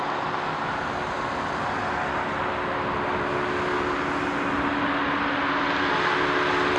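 Jet airliner engines, a steady rushing noise with a low droning hum, growing slightly louder near the end.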